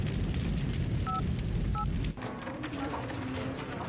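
Three short two-tone telephone keypad beeps over a low, rumbling background noise that drops away a little after two seconds in, leaving a quieter bed of faint sounds.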